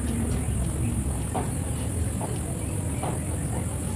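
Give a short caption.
Steady, high-pitched drone of an insect chorus.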